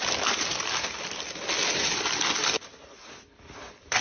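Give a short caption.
Tissue-paper wrapping rustling and crinkling as a shoe box is unpacked by hand: a few light clicks while the box ribbon is undone.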